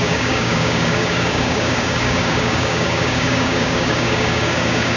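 Steady low hum and hiss of background room noise, with no distinct sounds on top.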